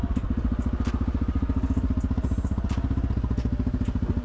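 Honda ATV's single-cylinder engine running slowly with a steady, even pulse, with a few sharp clanks over it; the rider says the rear axles are clanking.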